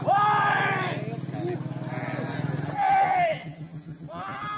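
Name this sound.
shouting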